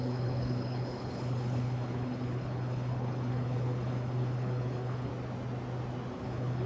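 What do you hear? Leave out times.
Steady low hum of an SRT Red Line electric train standing at the platform with its doors open.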